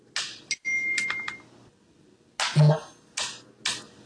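Several sharp, irregularly spaced clicks, with a thin high tone behind a quick cluster of them about a second in.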